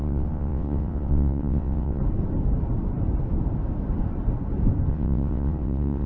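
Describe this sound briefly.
Steady road and engine noise heard from inside a car moving at highway speed.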